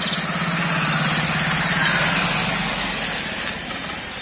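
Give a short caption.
A motor vehicle's engine passing by.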